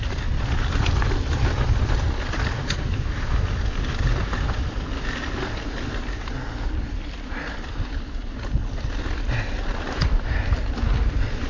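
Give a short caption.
Mountain bike rolling fast down a dry dirt trail: tyres on dirt and wind rushing over the camera microphone, with scattered rattles and knocks from the bike.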